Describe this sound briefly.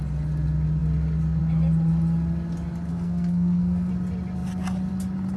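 Airliner's jet engines heard from inside the cabin: a deep rumble under a whine that rises slowly and steadily in pitch as the engines spool up for takeoff.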